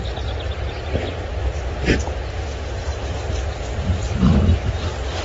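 A dog's short low grunt about two-thirds of the way through, with a sharp click about a third in, over a faint low rumble.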